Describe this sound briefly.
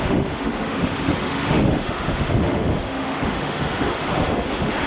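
Boeing 787-8 jet taxiing, its turbofan engines running with a steady rush and hum.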